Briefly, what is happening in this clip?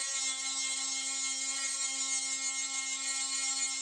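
Die grinder with a Christmas-tree-shaped burr running at a steady high-pitched whine while grinding sheet steel smooth at a welded repair.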